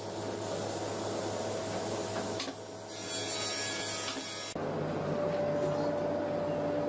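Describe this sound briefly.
Woodworking-shop sounds.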